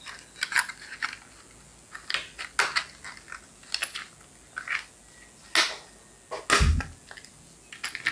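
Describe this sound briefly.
A clear plastic blister pack and its cardboard backing card crinkle and crackle in the hands as the pack is pulled open, with scattered soft clicks.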